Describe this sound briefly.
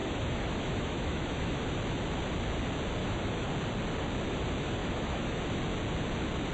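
Loud, steady hiss like static, even and unchanging throughout, with no bird calls standing out from it.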